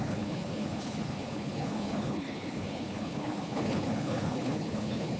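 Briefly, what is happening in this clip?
Loud, continuous noise of food-processing machinery at a stomach-cooking tank, with a few sharp metallic knocks.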